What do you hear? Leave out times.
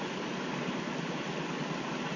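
Steady, even background hiss with no distinct sound events.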